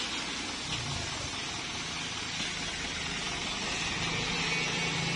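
Isuzu Elf dump truck's diesel engine running steadily to drive the tipper's hydraulics, with crushed stone hissing and rattling as it slides out of the raised bed.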